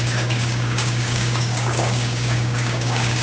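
Light rustling and irregular small clicks of objects being sorted through by hand on a table, over a steady low electrical hum.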